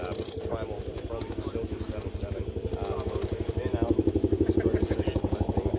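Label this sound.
helicopter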